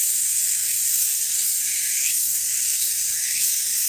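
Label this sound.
cicadas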